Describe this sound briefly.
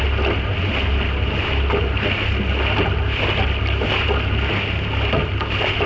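Steady wind buffeting the microphone over the rush of water past a moving boat's hull.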